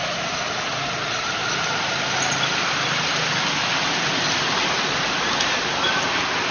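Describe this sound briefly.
Steady outdoor background noise like distant traffic.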